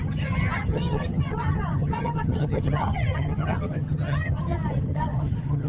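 Several people chattering over the steady low rumble of a passenger boat's engine under way.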